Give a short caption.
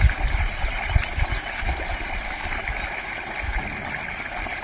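Water pouring steadily from a pipe outlet into a flooded field, an even splashing hiss.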